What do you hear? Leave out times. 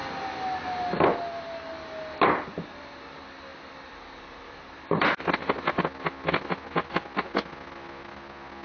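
Hardwood cutting-board blocks knocking and clacking against each other and the wooden bench top as they are laid out and shuffled into a pattern: a few single knocks.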